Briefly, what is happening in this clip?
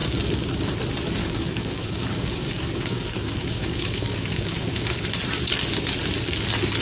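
Bacon frying in a skillet.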